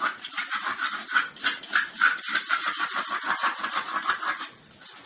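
A small terrier's front paws scratching rapidly at a bristly doormat as it digs, a fast run of scratches that breaks off briefly about four seconds in and then starts again.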